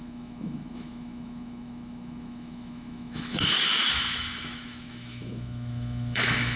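A metal baseball bat hits a machine-pitched ball about three and a half seconds in: a sharp crack with a ringing tone that fades over about a second. A steady electrical hum runs underneath, and another sharp smack comes near the end.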